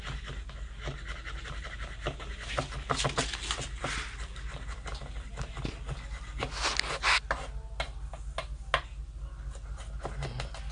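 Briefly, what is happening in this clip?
Kitchen knife chopping and mincing on a cutting board in quick runs of sharp knocks, over a steady low hum.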